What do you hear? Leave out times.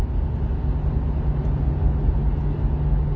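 Steady low rumble of road and engine noise inside a moving car's cabin, with a constant low hum.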